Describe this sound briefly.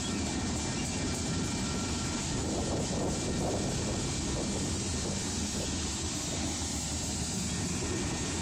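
Union Pacific covered hopper cars of a freight train rolling past close by: a loud, steady rumble and rattle of the cars' wheels on the rails.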